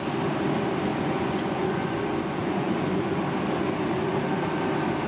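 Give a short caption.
Steady mechanical drone of ventilation machinery running, even throughout, with a few faint clicks scattered through it.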